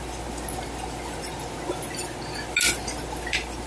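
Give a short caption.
Close-up eating sounds.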